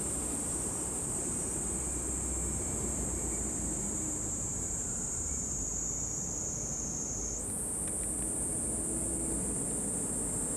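Steady outdoor background noise: a low rumble with a steady high-pitched whine that slowly drifts lower, then jumps back up about seven and a half seconds in.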